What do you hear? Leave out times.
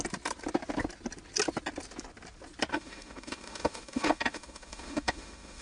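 Irregular clicks, taps and scrapes of a steel screwdriver prying at the plastic housing and lens of a Chevrolet Avalanche halogen headlight, a few sharper knocks standing out from the rest.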